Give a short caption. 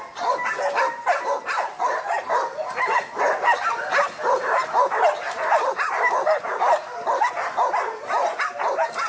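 Dogs barking without pause in shelter kennels, many barks packed closely together: the frantic barking of dogs confined to kennel runs.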